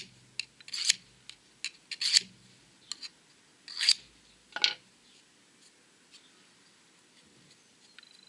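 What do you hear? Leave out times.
Steel kitchen knife blade drawn again and again through a Baco Sharpix tungsten-carbide pull-through sharpener, each pass a short scraping rasp.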